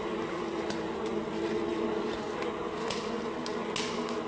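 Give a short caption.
Mosquitoes buzzing in a steady, droning whine, with a few sharp clicks scattered through.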